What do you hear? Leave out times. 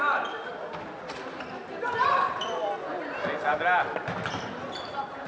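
Players calling and shouting in an echoing sports hall, mixed with short sharp clacks of floorball sticks and the plastic ball on the court.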